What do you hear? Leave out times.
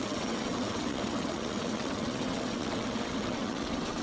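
Homemade bandsaw sawmill running steadily, its engine and band blade cutting through a log.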